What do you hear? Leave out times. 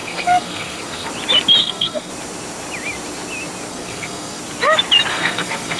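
Wolves whimpering: scattered high squeaks.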